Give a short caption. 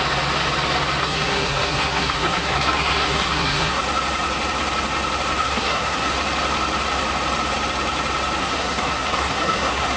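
Class 52 'Western' diesel-hydraulic locomotive D1041 'Western Prince', its twin Maybach engines running steadily with a high whistle over the engine note.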